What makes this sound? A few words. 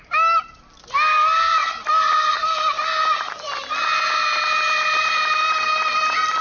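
voice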